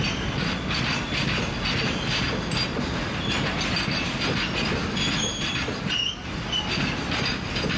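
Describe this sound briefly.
Loaded container wagons of a freight train rolling past close by, their wheels clattering in a steady clickety-clack over rail joints, with a few brief high squeals from wheel flanges on the curve.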